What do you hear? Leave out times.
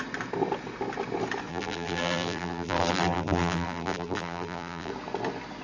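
Black & Decker TCM411 thermal carafe drip coffee maker brewing: an uneven run of gurgling and sputtering as the heater pushes hot water up to the brew basket.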